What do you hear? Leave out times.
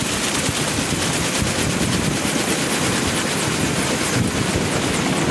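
Kaman K-MAX helicopter with intermeshing twin rotors lifting off and climbing away. Its rotors beat in a loud, rapid, steady chop.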